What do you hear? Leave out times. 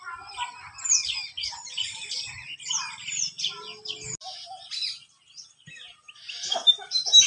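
Small songbirds chirping in quick, high, downward-sweeping notes.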